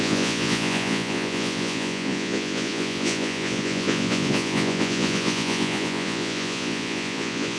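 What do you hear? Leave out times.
Loaded coal hopper cars of a freight train rolling past at speed. A steady rumble of steel wheels on rail, with scattered clicks over the rail joints.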